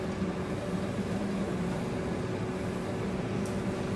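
Steady rumble of storm wind and heavy sea aboard an oil tanker, with a steady humming tone of ship's machinery running under it.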